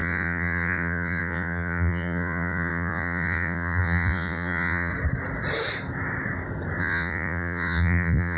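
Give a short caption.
Crows cawing against outdoor garden ambience, with a steady high-pitched whine throughout.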